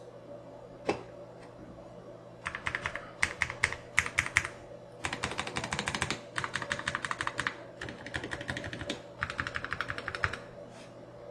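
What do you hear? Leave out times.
Typing on a LoFree Flow gasket-mounted low-profile mechanical keyboard with Kailh Phantom tactile POM switches: crisp key clicks with a little pop on release.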